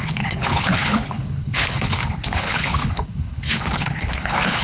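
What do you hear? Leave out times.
Shallow muddy water splashing and sloshing in irregular strokes as hands grope through it to catch fish by hand, over a low steady rumble.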